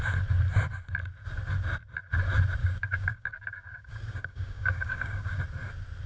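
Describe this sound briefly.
Wind rushing over a GoPro Hero3 camera during a ski run: a steady low rumble with a hiss above it, dropping out briefly several times.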